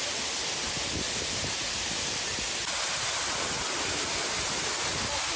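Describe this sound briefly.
Waterfall in full flow: a steady rushing noise of falling water.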